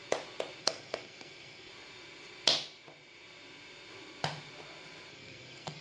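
A ball of stiff dough patted between the palms, sharp slaps about three a second, stopping about a second in. A single louder slap comes around two and a half seconds in, then a few light taps as the dough is pressed flat by hand on a marble counter.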